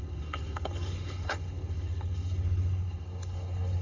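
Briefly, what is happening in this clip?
Hanwei Practical Plus XL katana slicing through rolled tatami mat targets.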